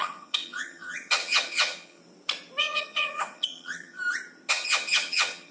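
Rose-ringed parakeet calling and chattering in quick short bursts: high rising whistled notes, clicks and speech-like chatter typical of a talking parrot's mimicry.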